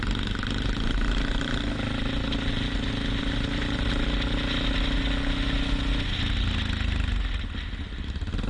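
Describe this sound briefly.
Suzuki DR650's single-cylinder four-stroke engine running while under way on a dirt road, with tyre and wind noise.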